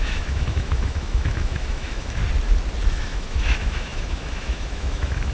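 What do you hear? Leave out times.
Wind rumbling on a helmet camera's microphone, with scattered faint scuffs and clicks from a climber moving over limestone and handling quickdraws and rope.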